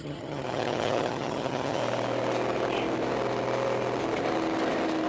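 Military cargo truck's engine running at a steady speed, heard from inside its canvas-covered bed, with one sharp click just after the start.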